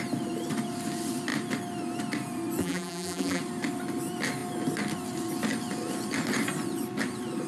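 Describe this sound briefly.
Boston Dynamics Atlas humanoid robot moving and being shoved: a steady whine from its hydraulic power unit.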